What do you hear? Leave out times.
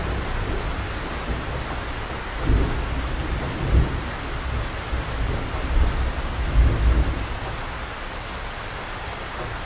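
Steady rain falling.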